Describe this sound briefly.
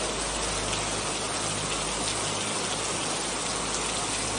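Steady rain falling.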